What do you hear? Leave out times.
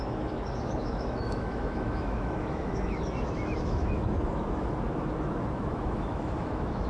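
Outdoor ambience: a steady low rumble of background noise with a few faint bird chirps now and then.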